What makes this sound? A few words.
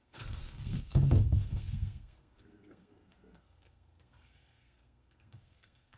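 handling noise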